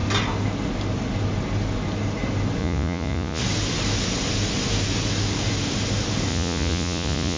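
Steady low hum and hiss of kitchen machinery, with a brief high sound sliding down in pitch near the start; the hiss turns brighter abruptly about three and a half seconds in.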